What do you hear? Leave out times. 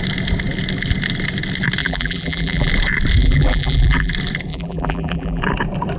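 Muffled underwater water noise from the camera below the surface: water gurgling and sloshing.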